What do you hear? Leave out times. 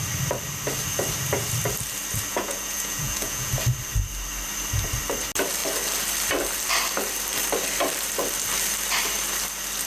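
Wooden spatula scraping and knocking against a frying pan as egg frying in it is broken up and stirred, with irregular short taps and scrapes.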